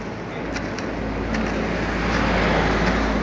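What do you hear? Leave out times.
A motor vehicle passing on the road.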